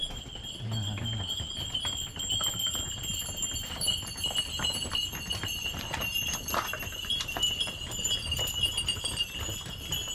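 Donkeys' hooves clopping irregularly on stone paving, over a steady high-pitched ringing.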